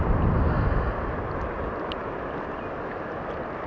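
Steady rushing noise of wind on the microphone and moving river water, with heavy low buffeting in the first second that then settles to an even rush.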